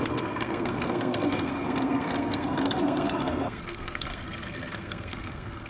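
Stale diesel draining in a thin stream from the fuel line of a long-stored Ford 1910 tractor and splashing into a catch container, with small clicks and drips. A louder rushing noise cuts off suddenly just over halfway through.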